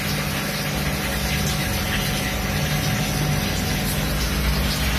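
Aquarium air bubbler sending up a thick stream of bubbles, a steady bubbling water rush over a steady low hum.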